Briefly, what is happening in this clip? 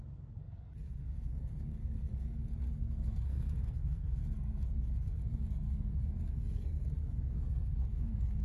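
Engine and road noise heard inside the cabin of a moving car.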